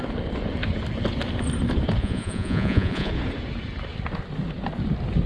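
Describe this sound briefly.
Wind rushing over the microphone and tyres rolling over a dirt trail on a downhill mountain bike descent, with scattered clicks and rattles from the bike.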